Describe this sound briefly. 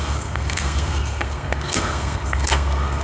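Zero Tolerance 0460 folding knife's S35VN steel blade shaving curls off a thin stick to make a feather stick.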